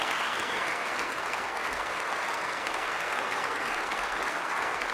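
A large seated audience applauding steadily.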